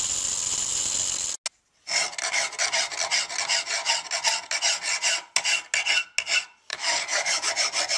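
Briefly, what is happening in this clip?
Bench grinder wheel grinding a soft, unhardened steel knife blank to shape: a steady hissing grind.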